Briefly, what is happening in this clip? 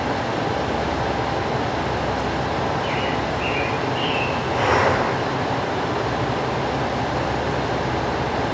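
JR Shikoku 2000 series diesel train standing at a platform with its diesel engines idling steadily.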